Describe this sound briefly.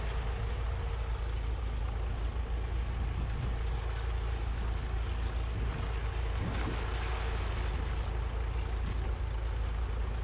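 1944 Fordson Model N's 4.4-litre four-cylinder petrol/TVO engine running steadily under load while it pulls a two-furrow trailed plough through the soil.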